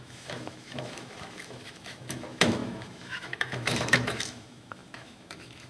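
Flat screwdriver prying at the case of a small portable TV, making scattered faint clicks and scrapes as the top cover is levered loose; they come thickest from about two seconds in.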